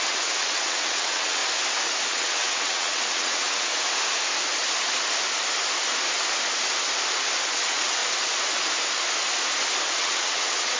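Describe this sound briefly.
Steady, unbroken hiss of water, even throughout and mostly high-pitched.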